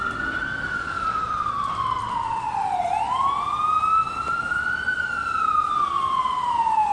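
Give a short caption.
A siren wailing.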